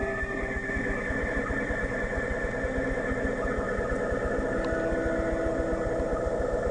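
Film soundtrack played through a television speaker: a long high note that rises slightly just after the start, then holds for about seven seconds over lower held notes and a fast, even low pulsing.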